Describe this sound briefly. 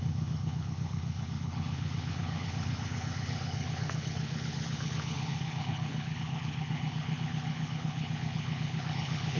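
1992 Subaru Impreza WRX's turbocharged flat-four starting on the starter: a few clicks.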